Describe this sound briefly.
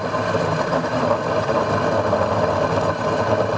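Milwaukee M18 FUEL Super Hawg cordless right-angle drill with its brushless motor running under load, driving a 6-inch Big Hawg hole saw through a kiln-dried two-by-ten.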